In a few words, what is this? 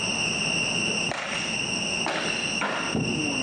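batting cage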